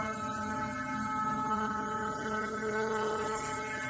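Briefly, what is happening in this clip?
Five-axis CNC router spindle running at speed while its cutter mills a solid wood part, giving a loud, steady whine made of several held pitches.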